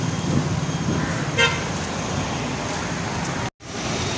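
Outdoor street traffic noise with a single short vehicle horn toot about one and a half seconds in. The sound cuts out for a moment just before four seconds.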